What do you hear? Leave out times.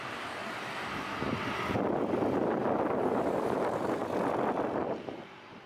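Jet airliner engines on approach and landing: a rushing roar that swells and dips unevenly.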